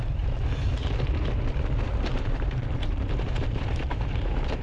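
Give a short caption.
Mountain bike being ridden along a rough trail, heard through a bike- or body-mounted GoPro: a constant low rumble of wind buffeting and tyre noise, with scattered rattles and clicks from the bike.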